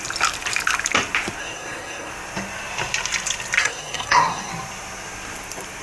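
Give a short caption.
Soup ladled with a wooden ladle into a ceramic bowl.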